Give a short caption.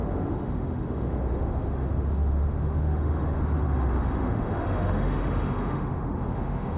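Distant jet engine noise from a United Boeing 737 slowing down the runway after landing: a steady rushing rumble.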